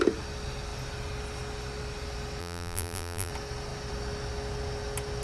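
A steady electrical hum with a thin, even tone over it, and a few sharp clicks: three close together about two and a half seconds in and one more near the end.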